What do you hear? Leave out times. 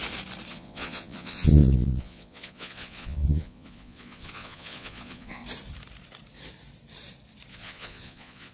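Dry fallen leaves and chestnut burrs crackling and rustling under a hand searching the forest floor for chestnuts.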